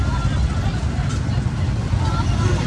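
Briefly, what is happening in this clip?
Busy street ambience: a steady low rumble of motorbike and traffic noise, with people talking over it.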